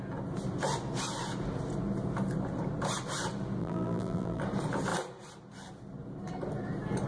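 Cordless drill running in reverse, backing the screws out of a door hinge, with a few sharp clicks along the way. The motor stops for about a second around five seconds in, then starts again.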